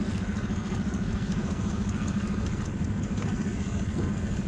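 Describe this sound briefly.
Small outboard motor on an inflatable dinghy running steadily, with an even, unchanging engine hum.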